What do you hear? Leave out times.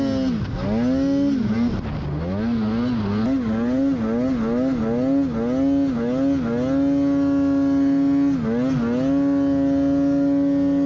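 2022 Polaris Matryx RMK 850 two-stroke snowmobile engine with SLP twin pipes, revving hard in deep snow. The throttle is blipped again and again, so the pitch drops and climbs many times.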